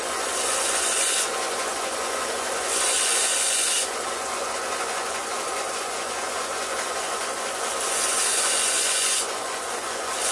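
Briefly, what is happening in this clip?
Small 3-inch handheld grinder with a fiber abrasive wheel running steadily.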